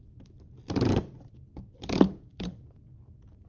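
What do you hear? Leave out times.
Toner cartridge packaging being opened by hand.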